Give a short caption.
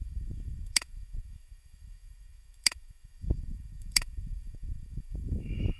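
Five sharp computer mouse clicks at irregular intervals, over an uneven low rumbling noise.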